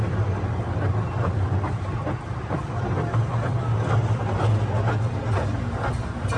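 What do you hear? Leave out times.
Casey Jr. Circus Train's small cars rolling along narrow-gauge track: a steady low rumble with a constant run of wheel clicks and rattles over the rails.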